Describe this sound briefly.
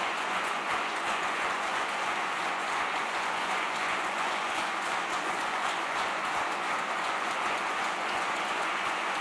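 Audience applauding: many hands clapping in a dense, even patter that holds at a steady level.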